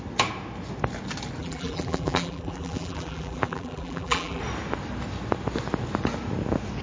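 DPP-160 blister packing machine running: a steady hum with frequent light clicks and knocks, and a sharper clack followed by a short hiss shortly after the start and again about four seconds later.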